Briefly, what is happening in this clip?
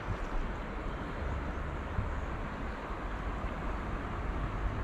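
River water flowing steadily: an even, constant rush of moving water.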